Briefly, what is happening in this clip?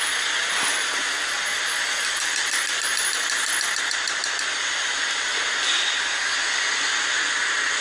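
Steady hiss.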